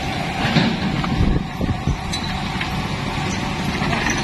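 Steady roadside traffic din of motorbike engines running, with a few dull thumps about one to two seconds in.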